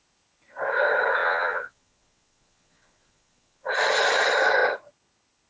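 Two loud breaths, each about a second long and some three seconds apart, from a person straining to hold a forearm plank.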